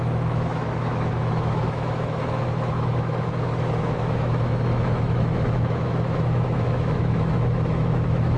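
A small boat's engine running at a steady low drone, heard from on board.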